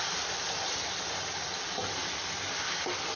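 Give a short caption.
Raw chicken pieces sizzling in hot oil in a pan, stirred with a slotted metal spatula that knocks against the pan a few times.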